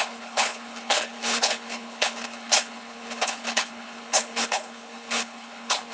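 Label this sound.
clicks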